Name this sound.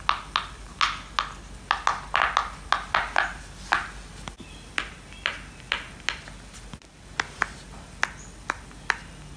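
pop-it toy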